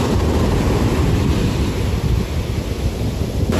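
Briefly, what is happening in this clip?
Heavy hurricane-swell surf breaking close to shore, a continuous rush of water that swells and eases as each wave breaks, with wind buffeting the microphone.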